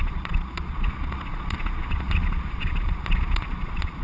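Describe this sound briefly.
Riding noise of a racing bicycle on a dirt track, heard from a camera on the bike: a steady low rumble of wind on the microphone with many small rattles and clicks.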